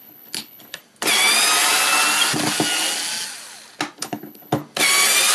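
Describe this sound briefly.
Bosch cordless screwdriver backing screws out of a wooden strip.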